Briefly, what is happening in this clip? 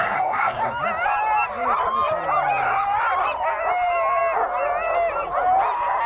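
Many sled dogs yelping, barking and howling together in a continuous overlapping din.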